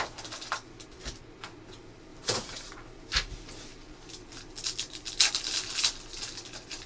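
Foil trading-card pack wrapper crinkling as it is pulled from the box and torn open by hand: a series of sharp crackles and rustles, thickest about four and a half to five and a half seconds in.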